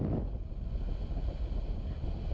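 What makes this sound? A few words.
wind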